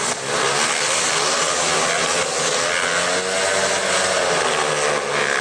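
Several speedway bikes' single-cylinder engines revving together at the starting gate, their pitches rising and falling over one another.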